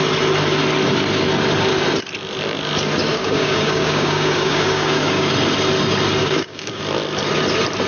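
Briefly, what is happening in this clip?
E-liquid bottle turntable filling, plugging and capping machine running: a steady mechanical clatter and hum from its drives and heads.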